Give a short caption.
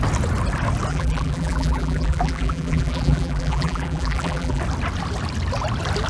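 Steady wind rumble on the microphone over small waves lapping at a gravel lakeshore.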